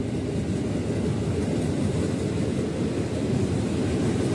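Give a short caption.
KRL electric commuter train running past at speed.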